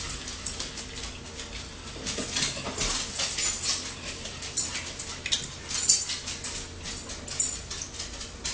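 Close-up eating and drinking sounds: chewing, mouth clicks and sipping through a plastic cup's straw, with one sharper click about six seconds in, over a steady low hum.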